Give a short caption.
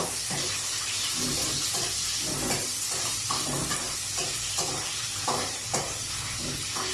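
Garlic and onion frying in oil in a wok, a metal ladle clinking and scraping against the pan as they are stirred.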